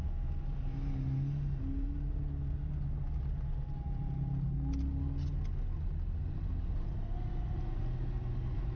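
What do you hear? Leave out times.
Inside the cabin of a classic Lada Zhiguli, its inline-four engine running hard on a rough snowy track.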